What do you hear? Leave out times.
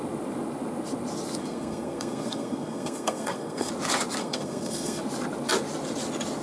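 Clear plastic packaging box being handled and opened and paper leaflets pulled out of it: scattered plastic clicks and paper rustles.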